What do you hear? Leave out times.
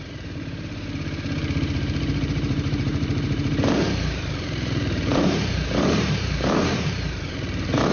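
BMW G310R's single-cylinder engine running through an Akrapovic Racing Line carbon slip-on exhaust.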